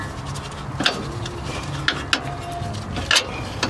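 A handful of sharp, irregular metal clicks and clinks as steel suspension bolts are worked by hand out of the strut-to-knuckle bracket, one near the start ringing briefly.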